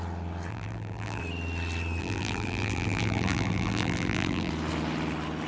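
Propeller airplane engine droning steadily. A thin high whine comes in about a second in and slowly falls in pitch until it fades out around four and a half seconds in.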